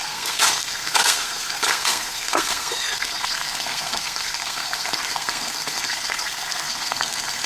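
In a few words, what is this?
water splash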